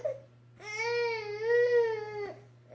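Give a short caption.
A baby vocalizing instead of drinking from the bottle.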